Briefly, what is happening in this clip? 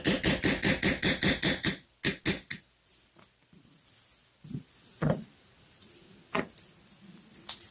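Small watchmaker's hammer tapping a pin punch to drive a pin through a stainless steel watch bracelet link held in a bracelet holder. It gives a quick run of about nine light metallic taps, a pause.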